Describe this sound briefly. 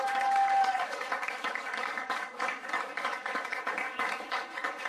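Audience applause: dense, many-handed clapping.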